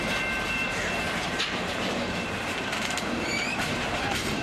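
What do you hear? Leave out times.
CN double-stack intermodal freight train's well cars rolling past close by: a steady clatter and rumble of steel wheels over the rail joints.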